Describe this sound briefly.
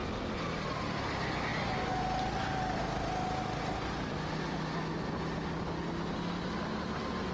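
Racing kart engine running hard, heard from onboard.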